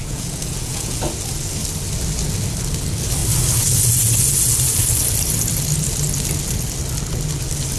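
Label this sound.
frying food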